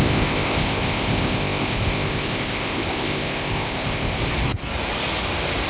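Heavy rain pouring down, a steady dense hiss that breaks off for an instant about four and a half seconds in.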